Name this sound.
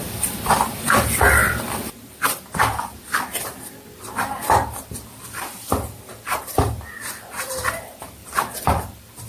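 dough kneading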